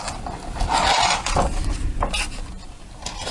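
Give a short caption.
Pages of a sticker activity book being leafed through by hand.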